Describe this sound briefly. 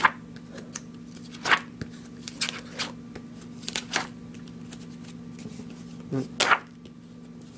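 Paper pages of a spiral-bound sketchbook being flipped and handled: a dozen or so short, irregular paper flicks and rustles, over a steady low hum.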